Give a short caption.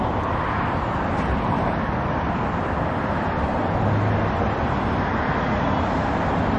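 Steady mechanical rumble and hiss as a car vending machine's delivery platform brings a car out of its glass bay.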